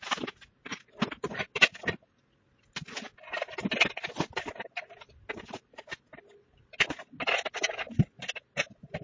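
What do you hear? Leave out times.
Black metal bed-frame rails being handled and lifted out of their cardboard box: scraping against the cardboard, light knocks and rustling, in irregular bursts with short pauses.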